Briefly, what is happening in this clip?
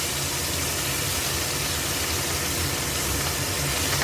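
Garlic and fermented bean curd sizzling steadily in hot oil in a stainless steel pan, over a steady low machine hum.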